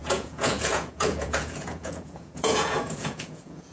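Small sheet-metal cover plate being taken off the back of an RF Armor shield: a run of light metal clicks and rattles, with a louder clack about two and a half seconds in.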